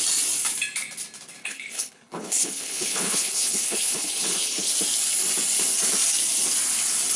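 Steady hiss with a sharp click at the start, then a string of soft knocks and rattles from plastic toy track pieces being handled.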